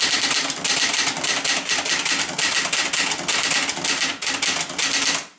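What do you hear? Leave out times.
1972 Adler Tippa ultra-portable manual typewriter being typed on: a fast, dense run of keystrokes with the typebars clacking against the platen, broken by several brief pauses.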